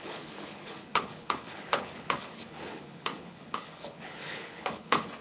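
Writing by hand on an interactive smart-board screen: a pen tip tapping and scratching against the surface in short, irregular strokes.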